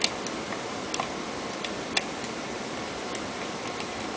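Lock pick and tension wrench working the pin stack of an old brass Bird rim cylinder during single-pin picking, giving scattered light irregular clicks; the picker suspects a pin has been overset. Under it runs a steady hiss of background noise from a hot tub.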